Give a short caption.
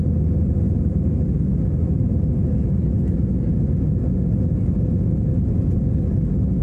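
Airbus A320's jet engines at takeoff thrust during the takeoff roll, heard inside the cabin as a loud, steady rumble with a faint steady whine above it.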